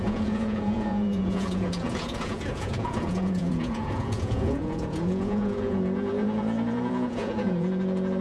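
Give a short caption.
Toyota Corolla AE86 Levin rally car at full stage pace, heard from inside the cabin: the engine's revs climb and fall repeatedly over steady tyre and road noise.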